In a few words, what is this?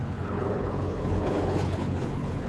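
traffic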